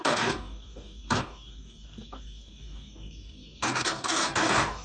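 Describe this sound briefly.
Metal clanks and rattles from a Coleman two-burner camp stove as it is shut down: the burner knob turned, the grate handled and the lid closed. A steady insect chirring runs underneath.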